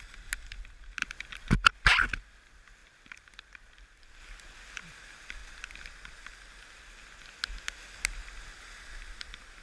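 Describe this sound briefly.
Whitewater rushing and splashing around a kayak as it runs a rapid, with paddle strokes in the water.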